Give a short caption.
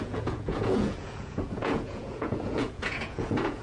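Footsteps going up an old wooden staircase: an uneven series of knocks from the treads.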